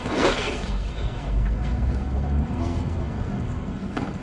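Splashing and dripping water as a ring crab net is hauled up through the surface on its rope, loudest in a noisy burst about half a second in, over a steady low rumble.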